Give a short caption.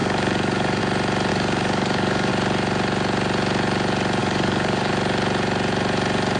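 Denyo DA-2405 diesel generator running steadily under about 1.75 kW of heater load on diesel emulsified with 20% water.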